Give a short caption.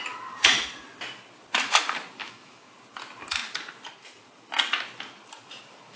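Large plastic building blocks and toy gear parts clicking and snapping as they are pressed together and handled.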